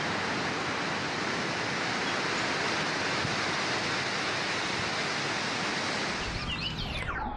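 Steady rushing noise with no clear source, like wind or moving water, that turns duller about six and a half seconds in as a few short bird chirps come in.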